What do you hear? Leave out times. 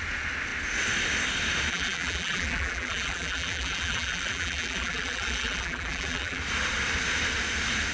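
Motorcycle riding at a steady cruising speed: engine drone mixed with wind and road noise on a camera mounted on the bike.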